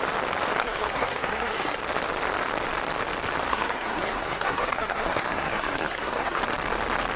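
Rain pouring down steadily, an even hiss of drops, heard from under an umbrella.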